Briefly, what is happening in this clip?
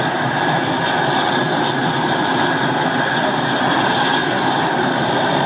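Single-engine firefighting air tanker running steadily on the ground, its propeller turning.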